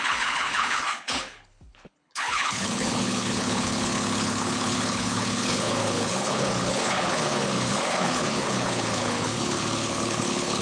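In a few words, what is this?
motorcycle engine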